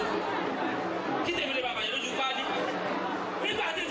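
Several men's voices talking over one another through handheld microphones and a PA, continuous and steady, with the echo of a large hall.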